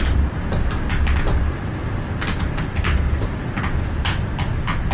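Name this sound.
clicks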